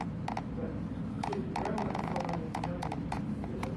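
A series of irregular sharp clicks and taps, about a dozen, thickest in the middle, over a steady low hum.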